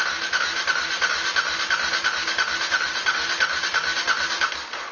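A 2001 Kawasaki KLR 650's single-cylinder engine cranking over on its electric starter, with a steady whine and an even beat of compression strokes, for a wet compression test with the spark plug out and oil in the cylinder. The cranking stops about four and a half seconds in.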